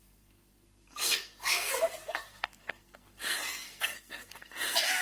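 A sleeping person snoring and snorting loudly, three noisy breaths about two seconds apart.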